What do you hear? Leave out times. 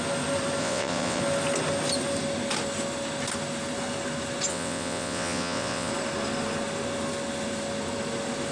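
Tractor engine running steadily as heard inside the cab while it pushes a front snow plough blade, a constant drone with a steady whine. A few sharp clicks and knocks break in.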